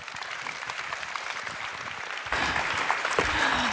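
Audience applauding, with many separate hand claps, growing louder about halfway through.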